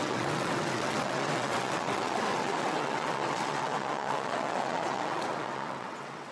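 Street traffic with a city bus passing close by. Engine and tyre noise swells to its loudest about two and a half to four and a half seconds in, then fades away near the end.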